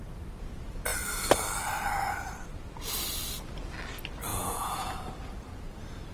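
A man breathing heavily and laboriously: three long breaths, the first the longest, the sound of someone in distress.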